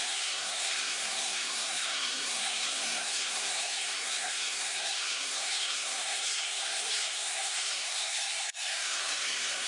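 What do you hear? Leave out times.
Handheld electric power planer and electric sander working a wooden stair-rail post, the motor pitch wavering up and down as the tool loads into the wood.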